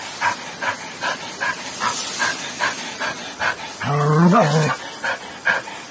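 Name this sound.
dog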